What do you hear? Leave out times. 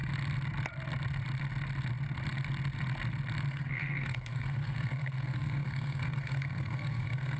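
Steady, unbroken low rumble of travel noise, with a couple of brief dips in loudness.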